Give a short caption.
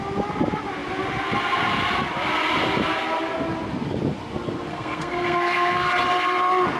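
Porsche 997 GT3 rally car's flat-six engine revving hard at a distance, its pitch climbing through the gears.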